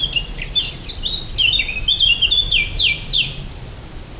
Birds and cow bell in the distance.
Lom Uši Pro. MixPre II
Slovenija, 9 July 2022